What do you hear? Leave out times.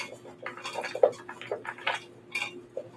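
Frozen cherries clattering and knocking against a metal mixing bowl as they are tossed by hand to coat them in cornstarch, in an uneven run of clicks and knocks.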